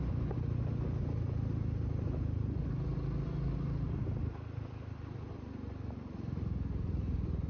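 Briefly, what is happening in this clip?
Motorcycle engine running while riding.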